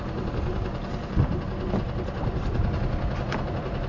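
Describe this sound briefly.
Steady low rumble of a small fishing boat's motor idling, with a few knocks and rattles as a crab pot line is hauled in by hand.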